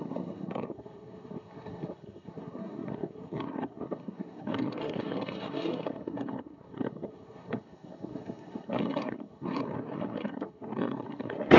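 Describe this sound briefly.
Strong wind buffeting the camera microphone in irregular gusts, with a few abrupt dropouts early on.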